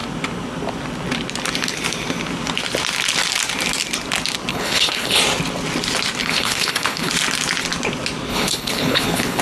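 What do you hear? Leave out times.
Close-miked crinkling and crackling of a toast sandwich's paper wrapper as it is handled and bitten into, with eating sounds.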